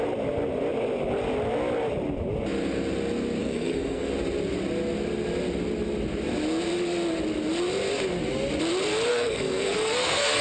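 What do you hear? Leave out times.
Off-road race truck engine at racing speed, its revs climbing and dropping again and again as the driver works the throttle and gears, with tyre and dirt noise underneath.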